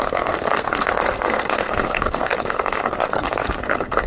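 Audience applauding, many hands clapping together, the claps thinning out near the end.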